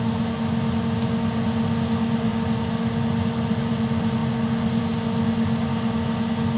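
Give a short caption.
Cessna 182 avionics and electrical equipment humming steadily just after the master and avionics switches are switched on, with the G1000 displays booting: one steady low tone with a fainter overtone above it.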